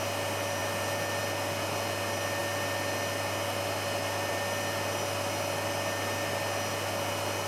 Luttons, UK - a vacuum cleaner ...
A vacuum cleaner ... recorded with Olympus LS 11 integral mics ... love the wind down of the motor when it is switched off ...